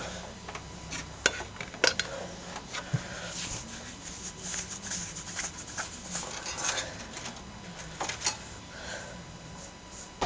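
Scattered small clicks and light scraping as fan cables and plastic connectors are handled and routed inside an open metal computer case, a few sharp clicks early on and three more near the end.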